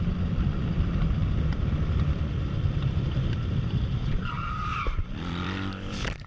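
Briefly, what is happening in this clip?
Motorcycle engine running at road speed with wind rush on an onboard camera.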